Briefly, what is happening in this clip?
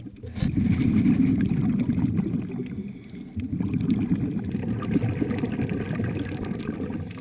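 A scuba diver's exhaled bubbles rushing from the regulator past an underwater camera.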